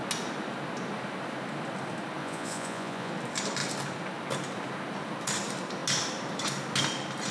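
Small metal clicks and clinks as a spring-loaded steel pin is pushed and seated in a hole in an electric coffee grinder's painted metal housing, over a steady low hiss. One click comes about half a second in, then a run of sharper clinks in the second half.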